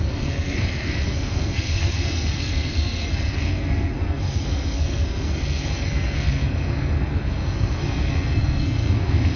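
Double-stack container freight cars rolling steadily across a stone arch bridge overhead: a continuous deep rumble of wheels on the rails, with brighter, higher wheel noise swelling and fading a few times.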